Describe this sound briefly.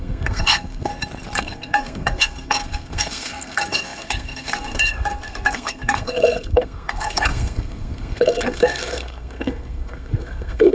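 Whole spices being dry-roasted in a metal pan and stirred: the spoon knocks, scrapes and clinks against the pan in quick, uneven strokes, the pan ringing briefly after each knock.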